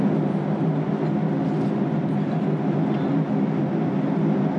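Steady cabin noise of a jet airliner in flight: the even rush of engines and airflow, strongest low down, with no breaks or changes.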